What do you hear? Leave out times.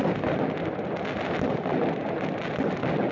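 Many fireworks and firecrackers going off across a city at once: a dense, unbroken run of overlapping bangs and crackles, with some louder single pops standing out.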